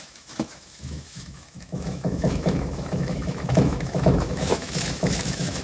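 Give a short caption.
A gerbil running in a wooden exercise wheel: quick patter of its feet with the low hum of the spinning wheel.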